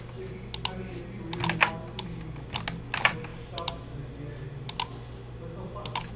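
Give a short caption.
Computer keyboard typing and mouse clicks: scattered, irregular clicks over a faint steady low hum.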